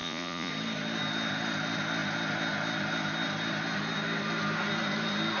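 Hoover Junior 119 upright vacuum cleaner running steadily: a motor whine with its brush roll turning on freshly refurbished roller bearings. It grows slightly louder about half a second in.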